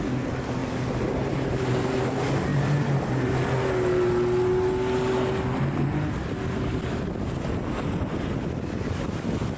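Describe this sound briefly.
Outboard boat motor running at speed over choppy water.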